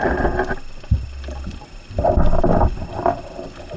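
Scuba diver breathing through a regulator underwater: a hissing inhale at the start, then a loud, rumbling bubble exhale a little past the halfway mark.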